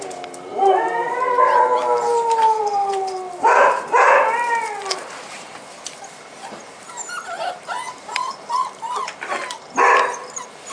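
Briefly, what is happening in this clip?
Bull terrier puppies yelping and whining: runs of short, high yelps.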